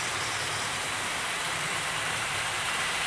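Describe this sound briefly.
Several 00 gauge model trains running at once, among them an older Hornby Flying Scotsman pulling Pullman coaches past close by: a steady rolling noise of wheels on the track with a low motor hum.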